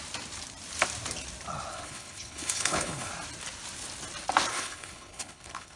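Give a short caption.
DeWalt 18-volt brushless cordless chainsaw (DCM565) cutting green branches in three bursts.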